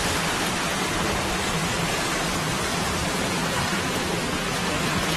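Sea washing steadily against a rocky shore, mixed with wind, under a faint steady low hum of a distant motorboat engine.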